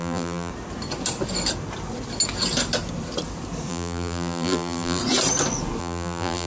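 Steel tools being handled: scattered clicks and clanks of locking pliers and a hot steel ring knocking against a bench vise, the loudest about five seconds in.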